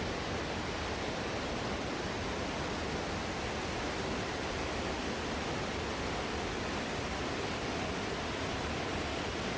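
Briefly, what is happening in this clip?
Mountain river water rushing steadily over rocks and falls: one dense, even wash of noise with no pauses.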